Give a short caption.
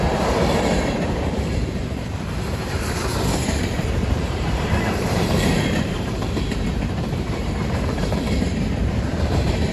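Freight cars of a long mixed train (boxcars, covered hoppers, gondolas) rolling past: a steady rumble of steel wheels on rail, with repeated clicking as the wheels cross rail joints.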